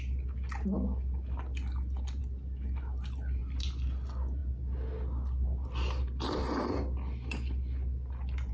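A man eating seaweed soup: soft chewing with scattered small clicks, and louder slurps of seaweed and hot broth about six and a half seconds in and again near the end.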